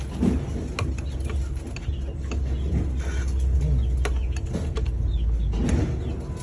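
A few sharp clicks and knocks over a low steady rumble, with faint high chirping in between.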